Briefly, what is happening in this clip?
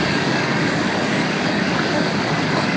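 Covered grain hopper cars of a long freight train rolling steadily past at close range: a continuous rumble of steel wheels on rail, with wheels clicking over rail joints.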